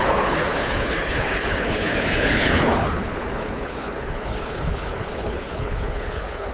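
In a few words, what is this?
wind noise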